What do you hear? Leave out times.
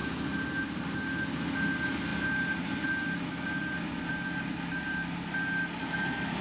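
Diesel engine of a heavy road-building machine running and working under changing load, with its reversing alarm beeping steadily.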